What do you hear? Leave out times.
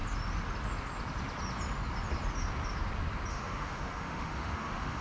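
Steady outdoor background rumble, like distant road traffic.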